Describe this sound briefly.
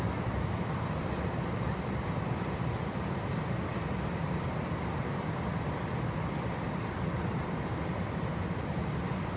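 OUIGO TGV high-speed train running steadily, a continuous low rumble heard from inside the passenger car.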